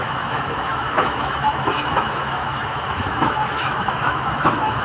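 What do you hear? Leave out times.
Shop checkout din.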